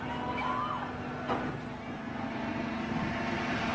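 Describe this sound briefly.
Spinning swing ride with boat-shaped gondolas running: a steady machinery hum under a rushing wash of noise.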